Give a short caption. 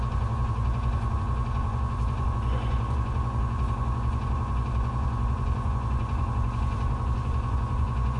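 Steady low electrical hum with a constant thin whine above it, unchanging throughout, with a couple of faint soft taps.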